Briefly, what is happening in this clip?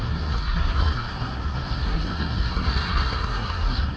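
Wind buffeting the microphone of a body-worn camera on a moving skier, a steady low rumble, over the hiss of skis sliding on packed snow.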